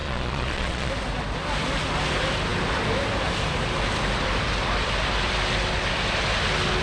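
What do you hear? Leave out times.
Wind on the microphone and rushing water from a small boat running alongside a ship's hull, over a steady low engine drone.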